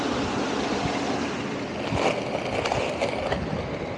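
Skateboard wheels rolling over rough concrete, a steady rumble with a few sharp clacks about two to three and a half seconds in as the wheels run over cracks and joints.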